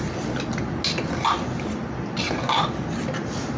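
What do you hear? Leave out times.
Metal spoon stirring thick chicken masala in an open pressure cooker, scraping and giving a few sharp clinks against the pot's side, as the masala is fried down with constant stirring (bhuna).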